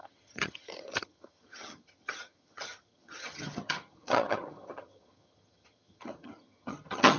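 Kitchen handling noises: irregular knocks, clicks and rustles as tomato slices are picked off a cutting board and arranged on top of a clay güveç pot. One sharper knock comes near the end.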